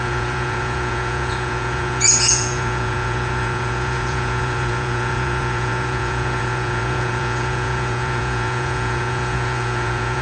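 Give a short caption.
Steady motor hum, as from a large aquarium's water pump, made of several fixed tones. About four short, high bird chirps sound over it.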